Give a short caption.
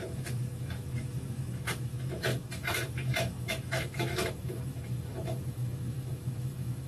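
Sparse light clicks and taps of heat press hardware being handled as the mug press attachment is connected to the press's control box, over a low steady hum.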